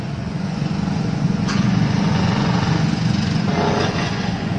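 A motorcycle engine idling steadily, a low even rumble that grows a little louder about a second in.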